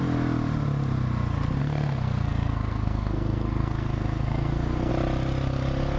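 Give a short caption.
Husqvarna 701 Supermoto's single-cylinder engine running under way at low speed.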